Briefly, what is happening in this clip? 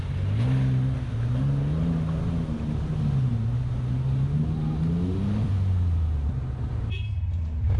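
Off-road 4x4 engines, among them a Mitsubishi Pajero's 3.0 V6, revved up and down again and again as the trucks push through deep mud and sand ruts. Mud and water splash and spray from the tyres underneath.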